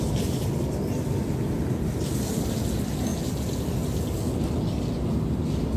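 Steady outdoor background noise, mostly low rumble with a faint hiss above, and a short high chirp about three seconds in.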